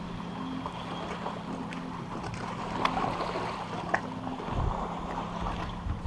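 Steady low hum of a bow-mounted electric trolling motor, with a few faint clicks and some low rumbling thumps of wind on the microphone toward the end.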